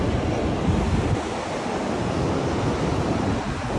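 Ocean surf washing on the beach, with wind buffeting the microphone, heaviest in the first second or so.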